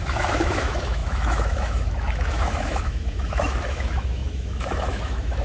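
Bare feet wading through shallow muddy water: a run of irregular sloshing, splashing steps over a steady low rumble.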